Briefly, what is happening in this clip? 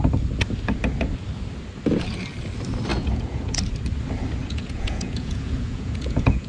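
Gear handling in a fishing kayak: scattered clicks and knocks from a baitcasting rod and reel and the kayak's hull and fittings, over a low, uneven rumble.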